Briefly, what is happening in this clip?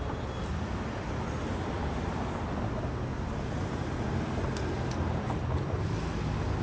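City traffic at a streetcar intersection.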